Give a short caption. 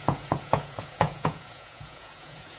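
Wooden spatula scraping and tapping against a metal saucepan while stirring a masala of onion, tomato and ginger-garlic paste frying in oil, over a steady sizzle.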